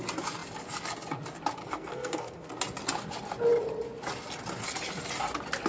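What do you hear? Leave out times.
A dog eating from a stainless steel bowl: a run of wet chewing and licking clicks.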